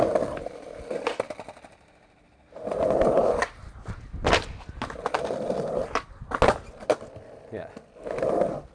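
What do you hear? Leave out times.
Skateboard wheels rolling over stone paving in repeated short runs, with sharp clacks of the tail popping and the board slapping down on stone several times.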